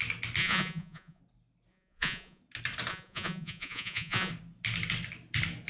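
Computer keyboard typing: quick, irregular key clicks, with a pause of under a second at about one and a half seconds in before the typing resumes.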